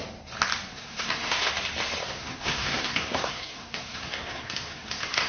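Hands rummaging through a box of small vintage ornaments: a steady run of rustling with many small clicks and knocks as items are moved about and picked up.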